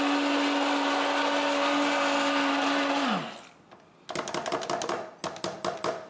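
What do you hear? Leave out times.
Electric blender motor running steadily as it purees a green sauce of mint, garlic and soft cheese.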